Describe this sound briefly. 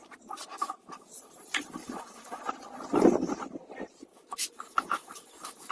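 Steel sword blade ground flat against a running belt sander.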